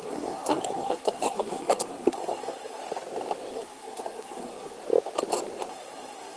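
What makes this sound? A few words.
helicopter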